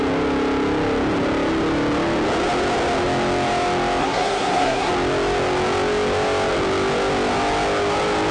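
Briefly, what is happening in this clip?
A 489 cubic-inch big-block V8 running very loud at high revs on an engine dyno during a power pull.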